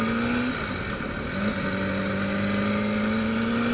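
Kawasaki sport motorcycle's engine pulling under acceleration, its note rising in pitch. About a second in it breaks off briefly for an upshift, then comes back lower and climbs steadily again.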